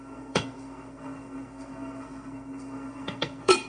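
A few sharp knocks of a silicone spatula against a glass sauce jar while the sauce is scraped out, then a louder clack near the end as the glass jar is set down on the countertop, over a steady low hum.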